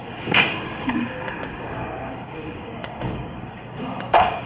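Two sharp clicks about four seconds apart, with a few faint ticks between, as the small push buttons on handheld walkie-talkie module demo boards are pressed and the circuit boards handled.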